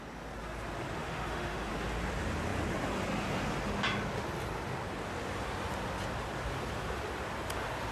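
Road traffic on a four-lane city street: a steady wash of passing cars, with a low rumble that swells and fades in the middle. A brief sharp click about four seconds in.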